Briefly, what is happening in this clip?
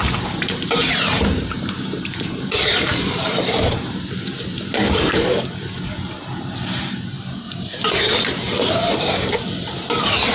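A spoon stirring thick rendang in a metal wok, scraping through the sauce and knocking against the pan now and then.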